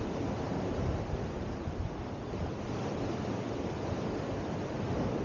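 Small Adriatic Sea waves breaking and washing up onto a sandy beach: a steady rush of surf that swells and eases gently.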